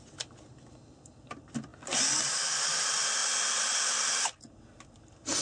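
Makita cordless drill running steadily for about two and a half seconds, its bit working through the centre hole of a metal butt plate into the end of a wooden rifle stock to start the pilot hole, then a short blip of the drill near the end.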